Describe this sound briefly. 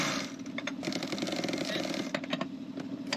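Sailboat's inboard engine running steadily, with scattered sharp clicks from a cockpit winch being cranked with a winch handle.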